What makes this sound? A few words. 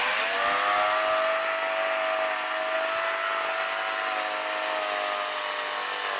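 angle grinder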